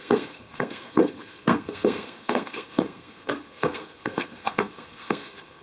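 A knife cutting floured bread dough into portions on a large metal tray, the blade striking the tray in an uneven string of sharp clicks, about two or three a second.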